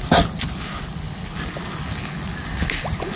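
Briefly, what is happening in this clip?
Steady high chirring of insects.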